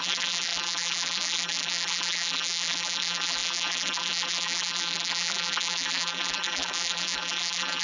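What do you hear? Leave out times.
Flour-dredged burbot pieces frying in hot oil in a cast-iron skillet.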